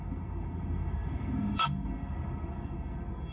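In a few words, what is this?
radar detector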